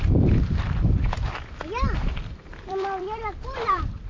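Children's voices giving short, high-pitched calls without clear words, over a low rumble of wind on the microphone and footsteps on a dirt path.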